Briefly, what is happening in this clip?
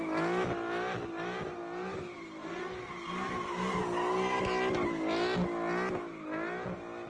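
Nissan Z coupe's V6 revving hard while doing donuts, with tyres squealing and skidding on the asphalt.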